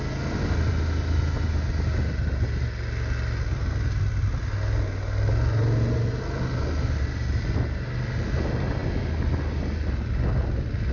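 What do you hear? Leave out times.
Adventure motorcycle engine running at low trail speed on a dirt track, its pitch shifting a little as the throttle is eased on and off.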